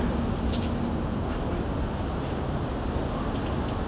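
A steady low rumble of outdoor background noise with a couple of faint clicks.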